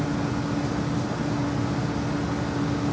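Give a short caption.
Truck-mounted knuckle-boom grapple crane at work: the engine and hydraulic pump drone steadily under load, with a steady humming tone that swells now and then as the boom moves logs.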